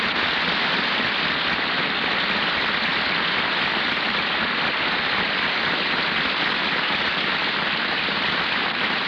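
Studio audience applauding, steady and even, on an old 1930s radio broadcast recording.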